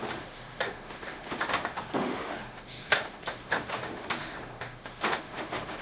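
Scattered light knocks and clicks at a closed wooden door, from someone handling the doorknob and knocking to be let in. The knocks come irregularly, the loudest about two and a half seconds in.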